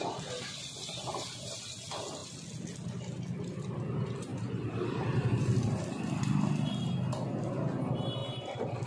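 Eggs sizzling in hot oil in a large steel wok, a steady frying hiss that swells slightly about two-thirds of the way through.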